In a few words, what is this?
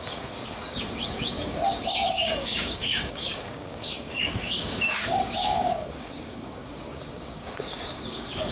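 dove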